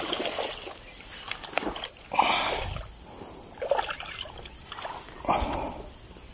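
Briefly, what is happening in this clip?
Irregular splashes and sloshing of water as a hooked hampala barb is brought to the bank and handled.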